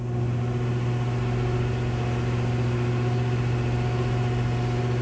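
A sea-cleaning boat's engine running steadily at idle: a low, even hum that does not change. A man's voice starts over it near the end.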